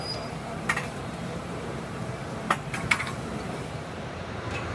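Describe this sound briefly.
Cooking utensils clinking against crepe griddles: about six short, sharp clinks scattered over the stretch.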